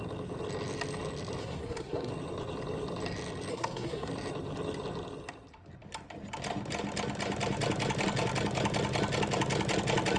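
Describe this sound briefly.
1887 Davis High Arm Vertical Feed treadle sewing machine running and stitching fabric, its mechanism clattering in a rapid, even rhythm.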